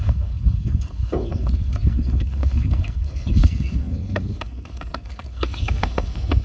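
Dogs and puppies eating from a shallow metal tray: a run of quick clicks and knocks of chewing and food against the metal, with a chicken pecking at the tray and clucking softly a few times.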